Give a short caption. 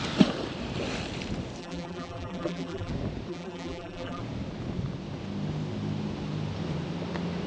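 Outdoor ambience of wind on the microphone over a low, wavering engine hum from a distance.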